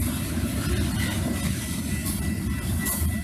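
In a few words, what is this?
freight train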